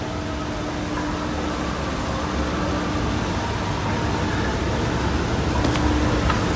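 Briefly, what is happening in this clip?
Escalator running.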